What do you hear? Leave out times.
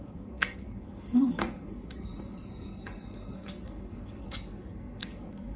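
Close-miked eating of pork ribs by hand: chewing, lip smacks and sucking at the bones, with scattered sharp clicks and the odd clink of cutlery on a plate.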